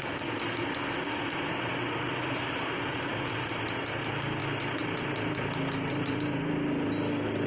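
An engine running steadily, growing louder from about five seconds in, with runs of rapid, evenly spaced light ticks.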